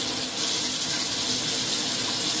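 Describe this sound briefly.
Steady, loud hiss, like running water, unchanging throughout, with a few faint low bumps.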